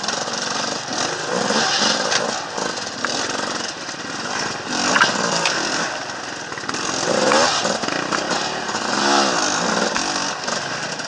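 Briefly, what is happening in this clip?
Enduro motorcycle engine working at low speed on a rocky trail climb, revving up and down with the throttle. Occasional sharp knocks and clatter come through.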